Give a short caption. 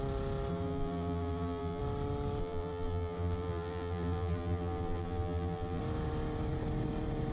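Off-road race buggy's engine running hard at high, steady revs, over a constant rush of wind noise.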